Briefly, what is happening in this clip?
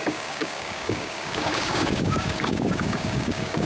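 Knocks of a kayak paddle and gear against the kayak's hull.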